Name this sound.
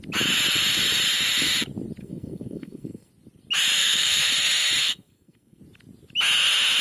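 kite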